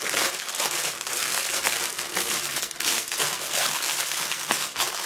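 Clear plastic bag crinkling and rustling as a bundle of small plastic bags of diamond-painting drills is pushed back inside it and the bag is rolled up and pressed flat. The crackling goes on without a break.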